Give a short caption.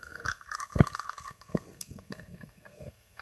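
La Pavoni Europiccola manual lever espresso machine during the lever pull that presses water through the coffee.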